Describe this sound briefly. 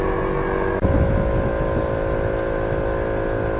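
VIAIR 450p-RV portable air compressor running steadily as it inflates a heavy motorhome tire.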